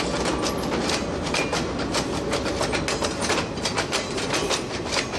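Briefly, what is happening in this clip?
Diesel-hauled freight train rolling by.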